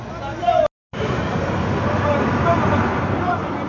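Outdoor street noise with people's voices, broken by a sudden short silence about a second in where the footage is cut; after it a louder, steady noisy background with faint voices runs on.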